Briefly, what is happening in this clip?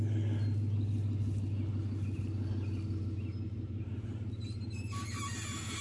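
Pickup truck's V6 engine running at a steady low pitch while it pulls on a tow strap to drag a car out of the brush.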